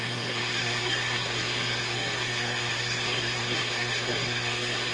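Royal Master TG 12x4 centerless grinder running with its grinding and regulating wheels turning and its hydraulic unit on: a steady machine hum and whir, with no cutting or knocks, a sign the machine is running normally.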